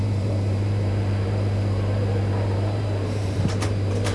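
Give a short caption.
1974 KONE traction elevator.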